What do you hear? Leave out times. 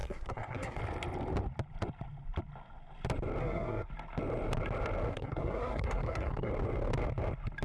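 Loud water rushing and splashing right over the microphone, with a constant deep rumble and frequent sharp knocks.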